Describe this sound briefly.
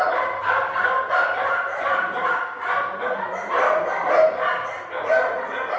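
Many dogs barking and yelping over one another without a break.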